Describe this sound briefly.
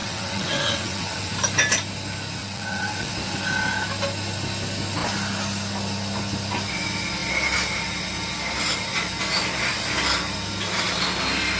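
Lathe running with a steady low hum while a hand-held tool scrapes and cuts the spinning copper goblet blank, throwing off turnings, with scattered sharp clicks and knocks of metal on metal.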